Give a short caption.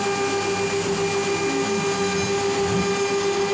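CNC Router Parts CRP4848 CNC router carving wood: the router motor runs with a steady high whine, under which lower whines keep rising and falling in pitch as the axes move and change direction during the contour cut.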